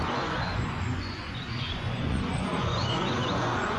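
Outdoor ambience: a loud low rumble cuts off just after the start, leaving a steady low background in which small birds chirp faintly several times through the middle.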